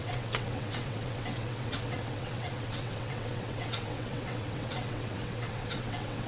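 Soft, even ticks about once a second, steady like a clock, over a low steady hum.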